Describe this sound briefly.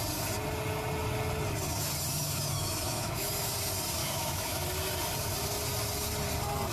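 Huina 580 RC excavator's electric motors running as the boom and arm move.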